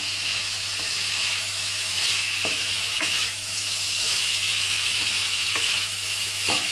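Vegetables sizzling in oil and spice paste in a pan as a wooden spatula stirs them, with a steady hiss and a few sharp knocks of the spatula against the pan.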